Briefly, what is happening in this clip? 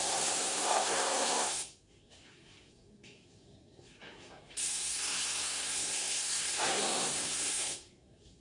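Gravity-feed paint spray gun hissing steadily as it sprays, in three bursts.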